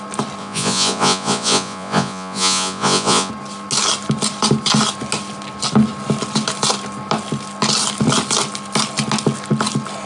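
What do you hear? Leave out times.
A spoon stirring flour into wet banana bread mixture in a mixing bowl: an irregular run of scrapes and knocks against the bowl as the dry flour is worked into a batter. A faint steady hum lies underneath.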